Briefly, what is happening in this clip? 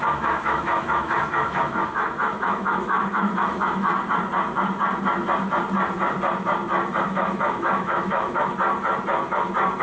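Model steam locomotive sound from a small H0-scale tank engine: a steady, even chuffing exhaust with hiss that keeps the same quick rhythm throughout as the locomotive runs slowly with its freight train.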